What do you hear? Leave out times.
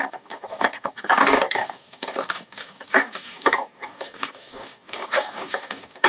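Clear plastic treat ball with small loose pieces inside, rolling and rattling on a wooden tabletop as a rosy-faced lovebird pushes it with its beak.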